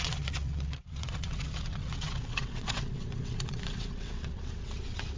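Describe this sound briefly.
Straight-piped 2004 Subaru WRX STI's turbocharged flat-four idling with a steady low drone.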